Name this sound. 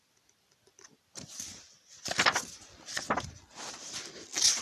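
handling noise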